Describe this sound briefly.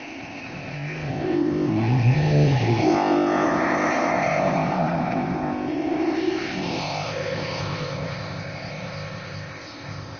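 Race car engines passing on a circuit. One car's engine note dips.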